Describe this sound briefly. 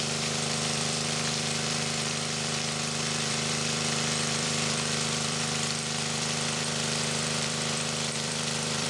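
Small engine-driven water pump running steadily as it pumps water out of a pond.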